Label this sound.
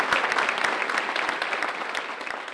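applause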